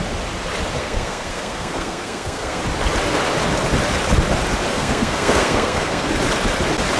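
Strong, gusty storm wind buffeting the microphone, over the rush of wind-driven waves on a choppy lake. The gusts pick up about halfway through.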